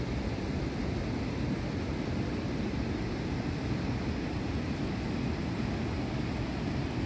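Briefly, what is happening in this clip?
Rain-swollen mountain stream rushing steadily over rocks and spilling over a low concrete weir, a constant wash of water noise with no pauses.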